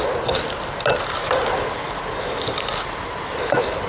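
Wooden spatula stirring chopped ivy gourd coated in oil and spices in a glass bowl: a soft wet scraping, broken by a few sharp clicks as the spatula knocks against the glass, twice near the end.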